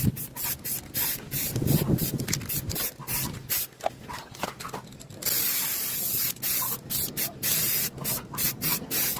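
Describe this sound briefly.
Aerosol spray can of primer being sprayed onto a motorcycle spoke rim: the can's mixing ball rattling as it is shaken.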